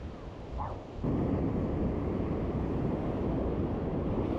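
Ocean surf and wind blowing across the microphone, with no distinct tones. The noise jumps suddenly much louder a little over a second in and stays loud.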